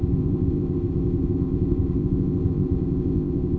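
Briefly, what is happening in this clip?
Steady low rumble inside the cabin of a Boeing 737-800 in its initial climb after take-off: its CFM56-7B turbofans at climb thrust together with the rush of air past the fuselage.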